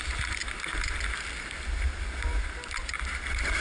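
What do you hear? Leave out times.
Snowboard sliding and turning through soft snow: a continuous swishing hiss with scattered sharp clicks and knocks, over a low rumble of wind on the microphone.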